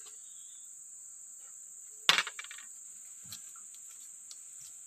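Insects buzzing steadily and high-pitched in the forest, with one sharp clatter of eating utensils about two seconds in, followed by a few lighter clicks.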